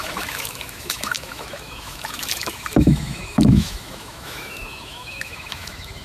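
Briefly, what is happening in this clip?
Small wooden boat on a lake being worked with a long pole.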